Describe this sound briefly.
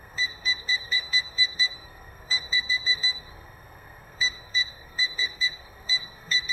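Touch control panel of a Navplus AF-338 air fryer beeping as its buttons are pressed.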